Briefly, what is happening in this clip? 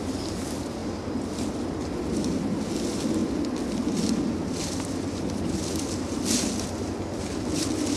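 Footsteps and rustling through leaves and brush outdoors: irregular short crunches and crackles over a steady low background hiss.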